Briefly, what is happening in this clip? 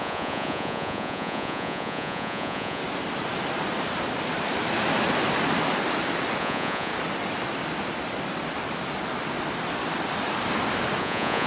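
Ocean surf.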